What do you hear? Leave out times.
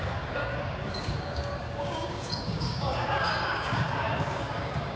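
Echoing sports-hall sound of indoor volleyball play: sharp knocks of volleyballs being hit and bouncing on the hardwood court.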